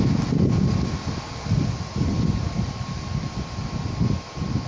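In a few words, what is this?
hum, wind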